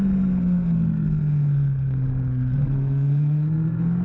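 Race superbike engine running under load, its revs easing down smoothly and then climbing again near the end.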